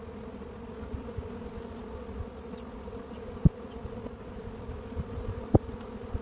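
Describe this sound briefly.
A swarm of honeybees buzzing steadily around a hive entrance, a constant droning hum. A few short knocks break in.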